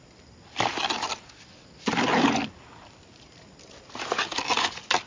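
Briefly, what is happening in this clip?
Steel shovel scraping and scooping wet mortar out of a metal wheelbarrow and dumping it onto a stone wall.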